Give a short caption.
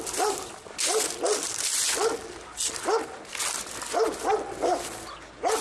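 A dog barking over and over in quick runs of two to four barks.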